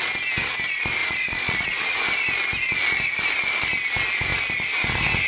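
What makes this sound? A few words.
fireworks battery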